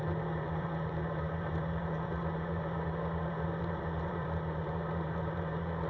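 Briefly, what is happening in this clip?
CFMoto ATV's engine running at a steady speed while driving, a constant low drone that neither rises nor falls.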